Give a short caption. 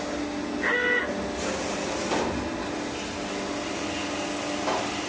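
CNC turning lathe running and cutting a stainless steel workpiece under flood coolant: a steady machine hum with the hiss of coolant spray, and a few brief sharper sounds now and then.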